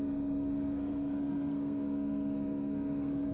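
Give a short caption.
Honda Grom's 125 cc single-cylinder engine running steadily at high revs near its top speed, about 66 mph, with wind rushing past.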